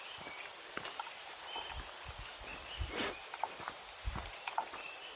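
Steady high-pitched buzz of forest insects, with soft footsteps on a dirt and leaf-litter trail and a few sharp clicks underfoot, the loudest about four and a half seconds in.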